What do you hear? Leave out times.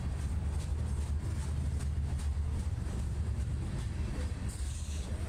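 Freight train of Herzog rock hopper cars rolling past close by: a steady low rumble with wheels clicking over the rail joints.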